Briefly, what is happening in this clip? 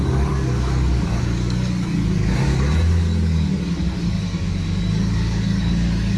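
Turbocharged L28 straight-six of a 1977 Datsun 280Z running through a 3-inch exhaust, with revs rising and falling repeatedly as the car is driven slowly.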